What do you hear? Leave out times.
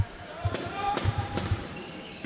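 Volleyball rally on an indoor court: a run of sharp thuds from the ball being struck and players' feet landing, with shouts from players and crowd.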